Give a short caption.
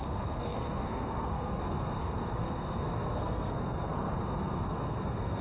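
Putter face striking golf balls in a short putting drill.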